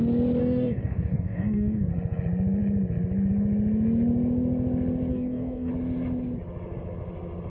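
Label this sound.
race buggy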